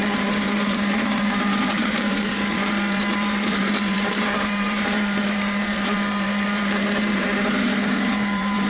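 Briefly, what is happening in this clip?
Small robot vacuum cleaner running: its motor whirs steadily with a constant hum, and scattered light clicks and rattles as it travels over the floor and debris.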